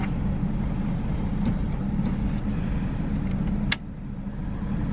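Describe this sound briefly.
Steady low hum of a car's idling engine heard inside the cabin.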